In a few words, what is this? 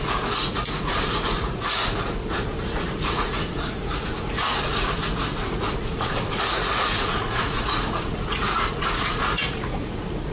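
cutlery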